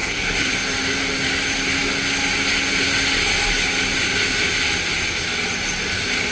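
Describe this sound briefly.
Snowmobile engine heard from the rider's seat.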